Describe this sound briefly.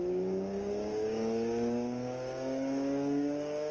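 BMW S54 3.2-litre straight-six in a Dax Rush kit car making a full-throttle power run on a rolling-road dyno.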